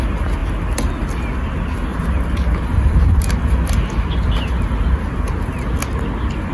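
Golden retriever gnawing on a wooden stick, with a few scattered sharp clicks and cracks of wood between its teeth over a low steady rumble.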